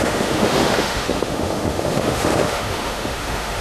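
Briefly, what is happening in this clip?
Small waves washing up and drawing back over a sandy shore.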